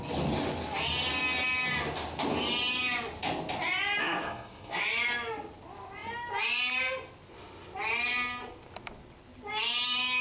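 Cat meowing over and over, about eight drawn-out calls, each under a second, rising then falling in pitch, coming every second or so.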